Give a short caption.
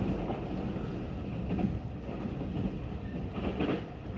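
Inside an electric train running at speed: a steady rumble of wheels on the rails, with repeated clicks as the wheels pass over rail joints.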